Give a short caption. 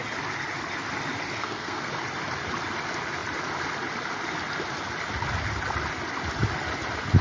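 Shallow forest stream running steadily, water rippling and gurgling over a fallen log.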